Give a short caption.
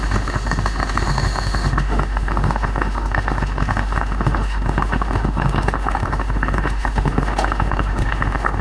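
Aluminium stovetop moka pot brewing on a gas flame, coffee gurgling and sputtering up through the spout into the upper chamber with a dense, steady crackle.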